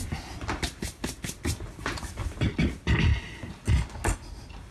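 Small knocks, clicks and rustles of spice containers and a plastic measuring spoon being handled on a kitchen counter, the loudest knocks a little after the middle.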